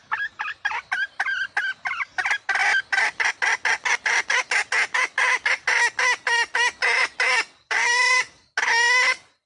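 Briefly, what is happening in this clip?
Red junglefowl hen cackling.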